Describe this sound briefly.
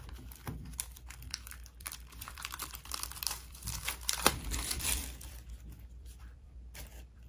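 A small cardboard box of playing cards being torn open and handled: tearing, crinkling and scraping of card and paper in scattered bursts.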